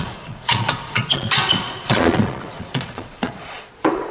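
Irregular metal knocks, clanks and rattles as a VW Golf 5 front suspension strut, its coil spring held compressed, is worked upward by hand and out of the wheel hub. The clatter is densest midway, with a sharp knock near the end.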